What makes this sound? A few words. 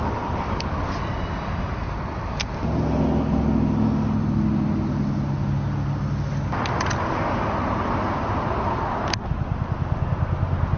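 motor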